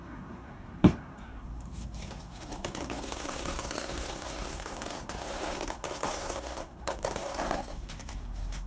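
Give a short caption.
Kitchen paper being torn and crumpled in the hands: a long spell of rustling and crinkling, with a few sharp clicks along the way.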